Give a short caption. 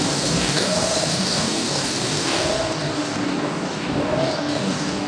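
Automatic hexagonal wire mesh weaving machine running.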